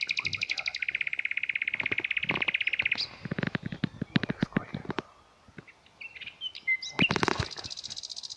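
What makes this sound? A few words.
songbird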